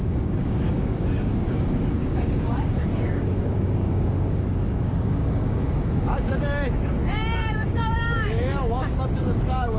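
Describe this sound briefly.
Loud, steady drone of an aircraft engine and rushing air inside a skydiving jump plane's cabin.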